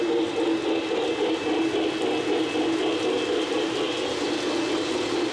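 O-gauge model trains running steadily on three-rail track, with the wheels and motors of the passing cars making a continuous running noise.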